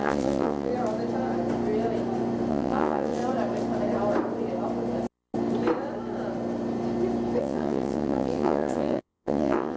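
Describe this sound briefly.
Knife chopping food on a cutting board in irregular knocks, over a steady low hum.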